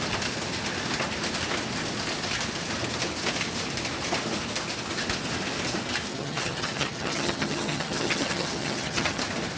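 Rain falling on a tiled floor: a steady, dense hiss of drops with many small sharp impacts on the hard surface.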